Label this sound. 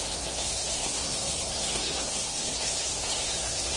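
running water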